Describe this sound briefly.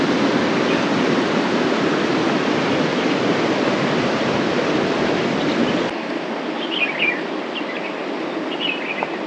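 Steady rushing outdoor ambience of the river.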